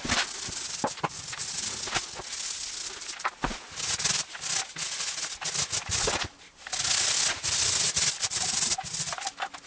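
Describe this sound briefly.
Small paint roller rolling satin wood paint onto a primed panel.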